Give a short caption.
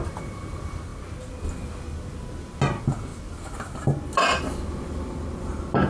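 Kitchen ware being handled on a stainless steel counter: stainless bowls and a mesh sieve set down and knocked together, giving about a dozen scattered clinks and knocks, some ringing briefly.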